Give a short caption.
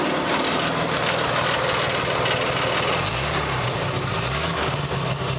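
1952 Dodge B3's flathead straight-six running a little rich on fuel poured into the carburetor bowl, freshly brought back to life after sitting for decades.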